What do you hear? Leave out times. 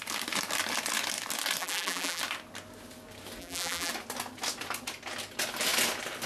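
A plastic packet crinkling and rustling in long stretches, with scattered clicks.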